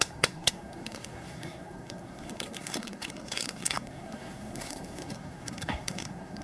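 A small plastic packet being handled and crinkled, with a few sharp clicks about half a second in and a run of crackles a few seconds later, over the steady hiss of a portable gas canister stove burning under a pot.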